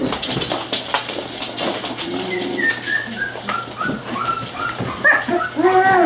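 Springer spaniel puppies squeaking and whining in short high notes as they play, with a few louder yelps near the end. Scattered clicks and rustles run underneath: claws on the wooden floor and newspaper.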